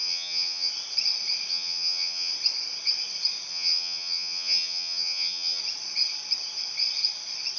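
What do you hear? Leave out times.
Steady, high-pitched chorus of insects, several trilling at once at different pitches.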